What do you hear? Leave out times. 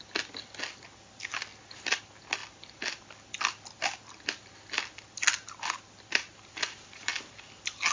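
Close-miked crunching and chewing of a clumped slab of raw buckwheat grains.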